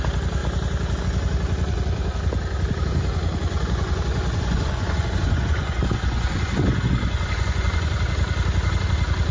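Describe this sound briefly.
Suzuki V-Strom 800RE's 776 cc parallel-twin engine idling steadily.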